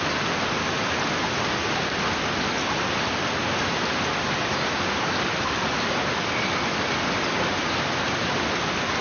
Greenacre Park, E 51st St, New York, NY, USA - Waterfall in Midtown
Sounds from the waterfall part of Greenacre Park, Manhattan. Recorded at the entrance of the park.
United States, 5 April 2022, 15:59